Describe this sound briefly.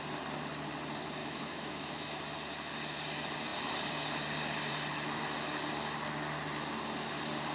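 Sikorsky S-58T helicopter's twin turbine engines running with the main rotor turning on the ground: a steady engine drone under a high whine.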